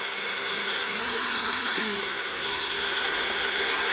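Vehicle running with a rattle and a steady whine, getting a little louder near the end.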